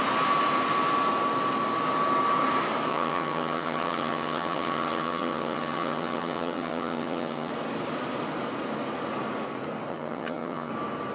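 Snowplough-gritter truck's engine running as it drives slowly away, with a steady high whine over it, gradually getting quieter. A single sharp click about ten seconds in.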